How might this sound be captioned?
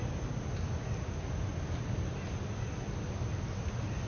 Lazy Summer 48hz drowsy plane woods Blue Jays MKH8020 lkmbor JULY 18 2022
A drowsy, warm lazy hot day in mid-summer in the forest of the Midwestern USA. As is the case around mid-July, the birds are not singing as much. Perhaps they are just exhausted from raising a family and wilting from the heat. The insect chorus ebbs and flows, like the ocean waves creeping up on the beach, and retreating back. Except, unlike the ocean which never stops moving, the insects will eventually stop singing and hibernate for the winter.
I have always loved the sound of propeller-driven planes and their slow, molasses-like sound. That sound has always induced a melancholy touch to the recordings. To me, this drowsing plane symbolizes change -- even though the birds and plants are still in full growth, the end is near...in about four more weeks schools will resume, the emphasis for many will turn inward. Leaving the woods to deal with the transition. The droning plane, like ocean waves, symbolize change...in several months there woods will be drastically changed.
Droning, field-recording, Forest, Nostalgic, Summer